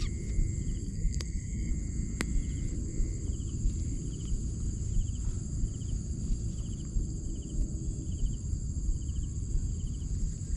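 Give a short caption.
Insects, crickets among them, singing in a steady chorus of high, continuous whines.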